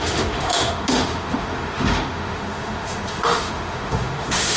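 Dishes clinking and knocking as they are handled at a kitchen sink and dishwasher, with three sharp clatters. About three-quarters of the way through, a kitchen tap is turned on and water runs steadily into the sink.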